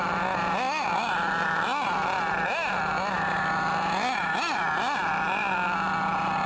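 Losi 8ight 2.0 nitro RC buggy's two-stroke glow-fuel engine revving up and down in quick, repeated throttle bursts as the buggy is driven. Near the end it settles into a steady note.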